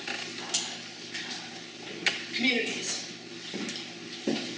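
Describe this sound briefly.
A woman's voice speaking in short, broken phrases.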